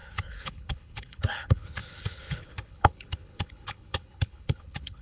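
Wooden pestle pounding chilies in an earthenware mortar: a steady run of dull knocks, about three to four strokes a second.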